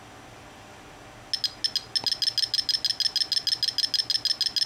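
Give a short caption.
Multiplex RC transmitter's telemetry alarm beeping, its pitch and rate changing with the measured speed against a set reference speed.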